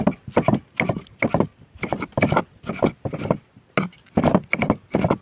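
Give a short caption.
Kitchen knife slicing a tomato into wedges on a wooden cutting board.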